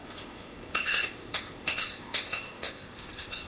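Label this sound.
cutlery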